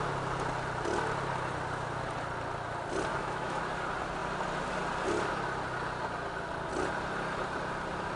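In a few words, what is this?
scooter engine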